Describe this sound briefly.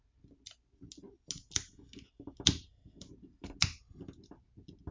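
Fingers pulling at a phone battery's pull-tab adhesive strip to peel the battery out of its frame: irregular crackling and sharp clicks, with short rustling stretches.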